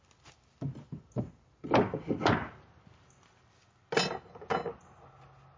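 Knocks and strikes on wooden boards: a few light knocks about a second in, two loud sharp strikes half a second apart at about two seconds, then two more a little after four seconds.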